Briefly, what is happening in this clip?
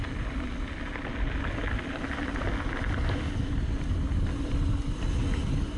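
Wind buffeting the camera microphone on a fast mountain-bike descent.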